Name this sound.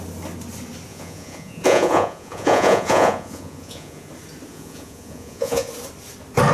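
household items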